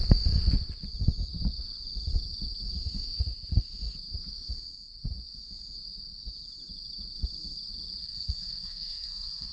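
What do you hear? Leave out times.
Crickets chirring in a steady, high, unbroken trill.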